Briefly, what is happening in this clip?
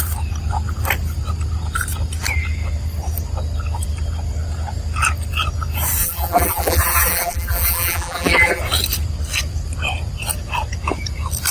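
Macaque biting and chewing crunchy green fruit close up: irregular crunches and clicks of chewing.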